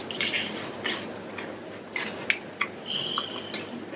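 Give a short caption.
Close-up wet chewing and lip smacking of someone eating sauce-covered prawns: scattered small clicks and squishes.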